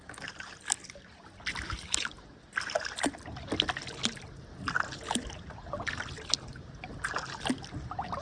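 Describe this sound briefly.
Kayak being paddled.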